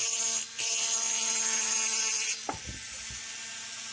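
High-speed flex-shaft rotary tool whining steadily as its small bit grinds a chamfer into the port edge of an Echo CS-670 chainsaw's plated cylinder, the grinding hiss coming and going. The tool stops about two seconds in, followed by a few soft knocks.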